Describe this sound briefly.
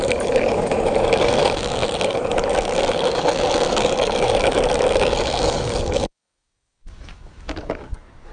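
Boosted electric skateboard rolling fast over rough ground: a steady rumbling roll of the wheels.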